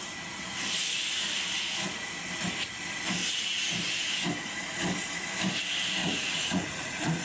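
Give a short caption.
Steam locomotive moving off.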